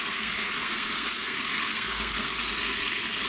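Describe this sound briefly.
Small round firework stars tumbling against the wall of a spinning star-roller drum as they are rolled and coated with composition, a steady unbroken hiss.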